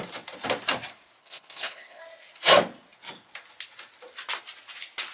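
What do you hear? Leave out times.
Hard objects being handled and set down.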